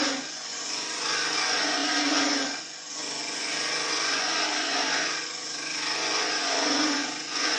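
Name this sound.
wood lathe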